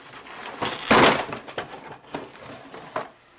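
Cardboard toy box being opened and handled, its flaps and insert scraping and crackling, with one loud burst of cardboard noise about a second in.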